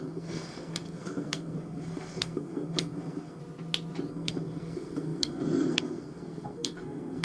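A series of sharp, irregularly spaced clicks, roughly one or two a second, over a low steady hum.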